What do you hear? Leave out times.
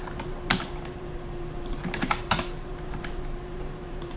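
Irregular clicking of a computer keyboard and mouse during CAD work, a few clicks louder than the rest, over a steady low hum.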